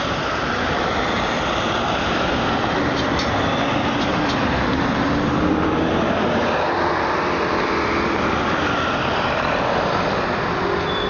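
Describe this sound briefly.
Heavy city traffic at close range: a city bus drives past.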